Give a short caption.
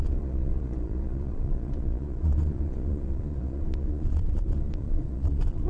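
Steady low road and engine rumble of a moving car, heard from inside the cabin through the dashcam, with a few faint clicks.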